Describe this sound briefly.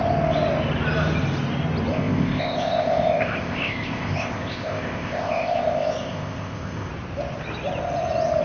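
Outdoor birdsong.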